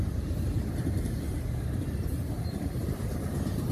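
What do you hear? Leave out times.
Double-stack intermodal well cars of a freight train rolling past close by: a steady rumble of steel wheels on the rails with a light clatter and occasional sharp ticks.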